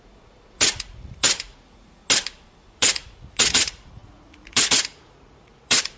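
Echo 1 Timberwolf gas blowback airsoft pistol firing about nine sharp shots at an uneven pace, some in quick pairs, each crack carrying the slide's blowback cycle.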